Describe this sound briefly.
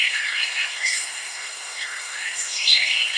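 Several small birds chirping and calling in quick, overlapping phrases over a steady background hiss.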